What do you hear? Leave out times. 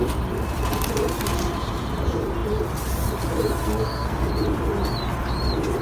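Domestic pigeons cooing in a continuous low murmur.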